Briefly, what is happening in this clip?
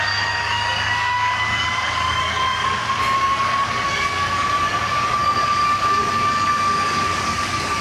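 ČD class 854 diesel railcar pulling away from the platform with its coaches.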